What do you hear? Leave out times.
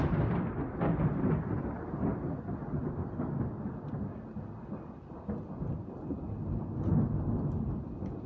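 Thunder.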